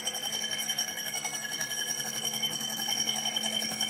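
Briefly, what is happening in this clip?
Metal lathe running with an 1/8 inch carbide cutoff tool cutting into a spinning Honda GX160 sheet-metal recoil starter cup.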